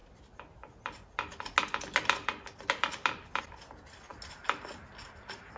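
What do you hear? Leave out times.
Quick, light clicks and taps of a motorcycle hand guard's bracket and small mounting hardware being handled and fitted at the handlebar mirror mount.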